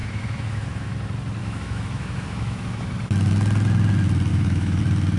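ATV engines running at a steady low pace, a low drone that gets abruptly louder a little over three seconds in, when a closer group of quad bikes is heard.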